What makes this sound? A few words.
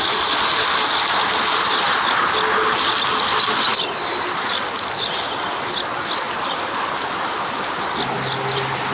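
birds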